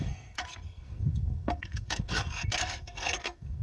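Metal spade blade scraping and cutting into damp earth in a run of short, repeated scrapes.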